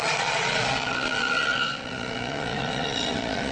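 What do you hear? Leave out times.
Pickup truck engines held at high revs through burnouts, rear tyres spinning and squealing on the pavement.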